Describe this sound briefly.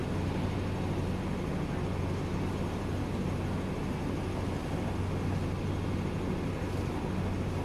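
Street traffic and a steady low hum, heard from the upper deck of a Hong Kong double-decker tram standing still at a crossing.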